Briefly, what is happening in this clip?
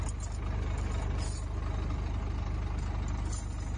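Heavy truck's diesel engine idling steadily close by, a deep, even rumble.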